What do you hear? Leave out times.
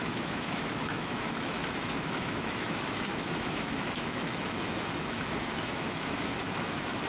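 Heavy hail falling steadily, a dense continuous patter of small impacts, with a few sharper single ticks standing out above it.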